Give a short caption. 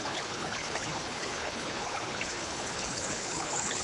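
Small forest brook babbling over stones: a steady rush of running water.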